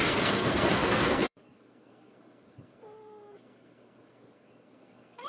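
A kitten meowing twice: a short, level meow about three seconds in, then a brief rising mew near the end. Before that, a loud harsh noise stops abruptly about one and a half seconds in.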